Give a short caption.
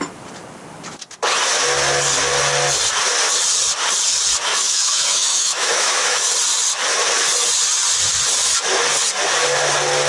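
Handheld angle grinder cutting through a steel chassis frame rail.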